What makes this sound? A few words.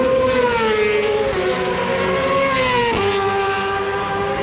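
motorcycle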